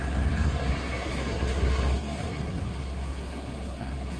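Flatbed tow truck's engine and winch running while a car is pulled up the tilted bed, a heavy low rumble that eases a little about halfway through and stops abruptly near the end.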